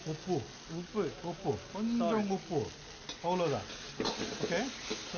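A metal ladle stirring and scraping sauce around a hot wok while it sizzles, the ladle scraping the pan in short, squeaky strokes that rise and fall in pitch.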